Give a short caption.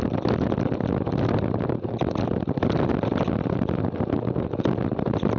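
Mountain bike riding fast over rough, stony gravel track, heard from an action camera mounted on the bike: tyres crunching over stones and the bike and camera rattling with constant small knocks, with wind rushing over the microphone.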